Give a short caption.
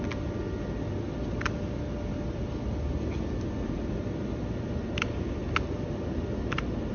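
Short, sharp clicks of buttons being pressed on a FANUC CNC control's keypad: single presses spread out.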